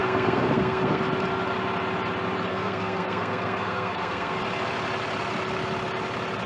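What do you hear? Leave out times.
Paccar PX-6 inline-six diesel of a Peterbilt rollback truck running steadily at idle, with a steady whine over the engine note.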